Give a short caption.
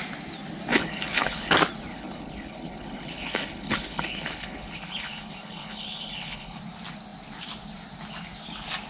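Insects trilling steadily in two high, even tones, with scattered faint clicks and taps.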